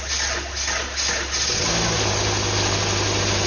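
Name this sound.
car engine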